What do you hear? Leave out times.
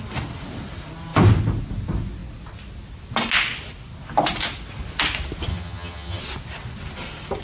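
Snooker balls clicking as shots are played.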